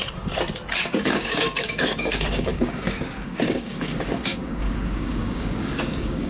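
Knocks and clinks of a drain jetter hose being pushed into a blocked branch pipe inside a concrete manhole, over the low steady hum of a running engine. From about four and a half seconds in, the knocks stop and a steady mechanical running noise takes over.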